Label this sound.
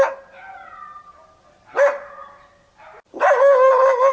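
dog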